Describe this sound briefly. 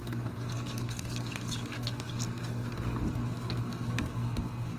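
A hamster scrabbling on carpet with a plastic bottle stuck over its body: scattered small scratches, taps and rustles of claws and plastic, over a steady low hum.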